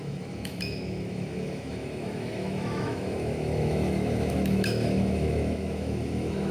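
Engine sound module of an MN D90 1/16 RC truck playing a simulated engine idle through its small speaker, getting louder about two and a half seconds in. A few sharp clicks come about half a second in and again about four and a half seconds in.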